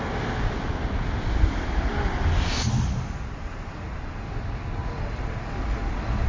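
Steady hiss of heavy rain on a city street, mixed with passing traffic on the wet road. There is a brief sharp hiss about two and a half seconds in, and after it the noise eases a little.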